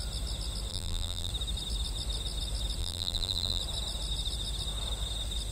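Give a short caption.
Night-time insects chirping steadily in high, pulsing trills over a low rumble.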